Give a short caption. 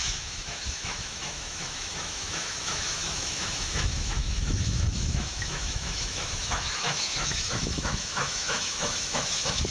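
Steam locomotive 3801, a streamlined NSW C38-class 4-6-2, starting away with its train: a loud, steady hiss of steam from the open cylinder drain cocks over a low rumble.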